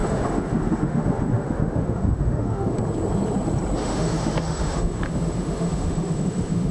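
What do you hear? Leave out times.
Underwater ambience picked up by a dive camera: a steady low rumble of moving water.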